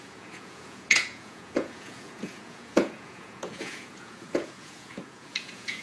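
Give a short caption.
Chess pieces being set down on the board and chess clock buttons being pressed in a fast speed game: a dozen or so sharp clicks and knocks at uneven intervals.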